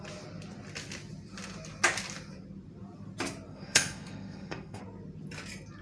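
Flat steel spatula stirring milk powder into thickened milk in a stainless-steel kadhai, with a few sharp clacks and scrapes of metal on the pan. The loudest comes a little over one and a half seconds in and two more around three and a half seconds in, over a faint steady low hum.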